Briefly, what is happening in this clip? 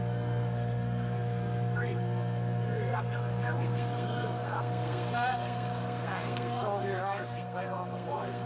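A motorboat's engine running steadily while the boat is under way, a constant drone at an unchanging pitch.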